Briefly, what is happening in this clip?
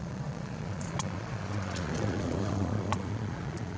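Road traffic passing: vehicles go by one after another, each swelling and fading with a low engine hum.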